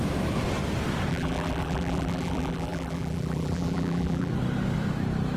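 Road traffic noise with wind on the microphone. About halfway through, a low, steady engine hum joins in.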